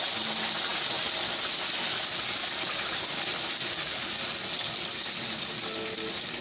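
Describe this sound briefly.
Blended peanut paste sizzling as it is poured from a blender jug into hot oil in a wok.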